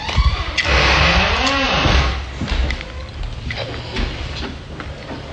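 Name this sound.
phone handling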